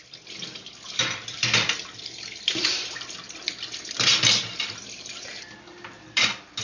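Wet ceramic plates and bowls set down one by one into a stainless steel wire dish rack, knocking and clinking against the wires, over running and dripping water in the sink. The knocks are loudest about one and a half and four and a half seconds in, with a quick run of them near the end.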